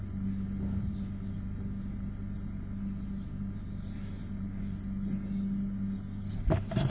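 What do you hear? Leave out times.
Steady low hum with faint chick calls inside a nest box.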